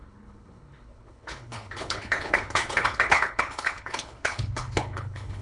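A small audience clapping in a small room, starting about one and a half seconds in and thinning out toward the end.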